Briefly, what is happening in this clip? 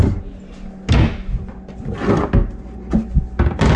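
Kitchen handling noises: a string of knocks and clatters as things are picked up and set down and a utensil drawer is opened.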